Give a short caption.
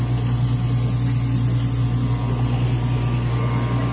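Dimension RxL chemistry analyzer running with its fans and motors on.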